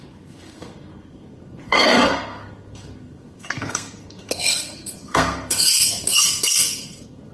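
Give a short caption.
Plates, a fork and a pot clattering and clinking in a series of short, separate knocks.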